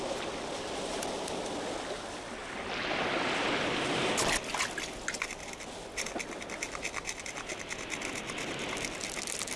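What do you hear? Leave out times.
Shallow water sloshing and splashing as people wade and grab at fish.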